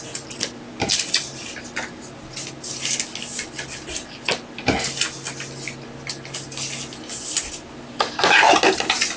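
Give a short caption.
Trading cards being handled in plastic sleeves and rigid top loaders: soft plastic rustles and small clicks.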